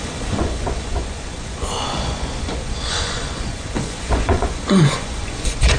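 A person waking up in bed: soft breaths and sighs, a short low falling groan about four and a half seconds in, then loud knocks and rustling as the camera beside him is moved near the end.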